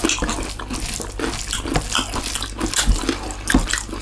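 People eating with their hands: a string of short, irregular wet clicks and smacks from chewing, and from fingers working rice and meat on steel plates.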